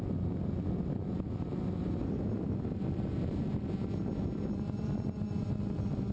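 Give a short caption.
Drone's electric motors and propellers buzzing loud and steady as it climbs, heard from close up on the drone itself.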